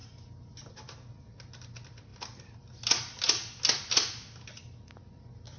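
Metal parts of a Vingcard mortise lock clicking and clacking as they are worked by hand: scattered small clicks, then four loud rattling clacks in quick succession about three seconds in.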